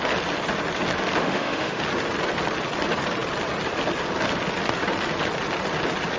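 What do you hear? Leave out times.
Steady rain falling on a car's windshield and body, heard from inside the car.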